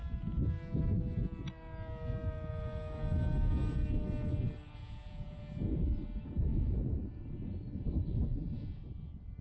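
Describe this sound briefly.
Whine of an FX-61 Phantom flying wing's electric motor and propeller in flight, its pitch sliding up and down as it passes and changes throttle. Repeated gusts of wind buffet the microphone and are louder than the whine.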